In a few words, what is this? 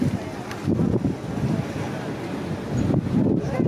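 golf swing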